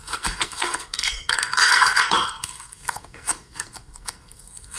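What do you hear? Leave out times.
Plastic wrapping and slime tubs being handled and opened by hand: crackly crinkling and tearing of plastic film in bursts, with quiet gaps between.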